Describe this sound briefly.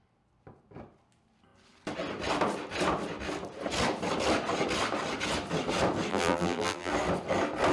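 Hand plane taking rapid strokes over a glued-up wooden table top to flatten it: a dense rasping of blade on wood in two long runs.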